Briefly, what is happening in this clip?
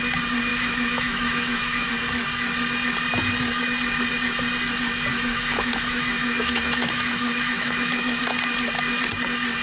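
Daiwa Seapower 800 electric fishing reel's motor whining steadily as it winds a fish up from deep water under load, its drag just tightened.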